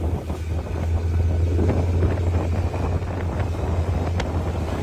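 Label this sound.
motorboat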